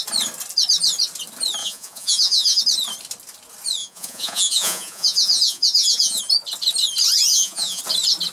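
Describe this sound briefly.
Canaries singing: rapid high trills and chirps in long phrases broken by short pauses, over scattered small clicks and rustles.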